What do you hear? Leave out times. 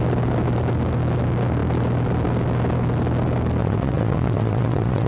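Cessna L-19 Bird Dog tow plane's six-cylinder air-cooled piston engine and propeller running steadily under power while towing a glider, heard inside the cabin with wind noise.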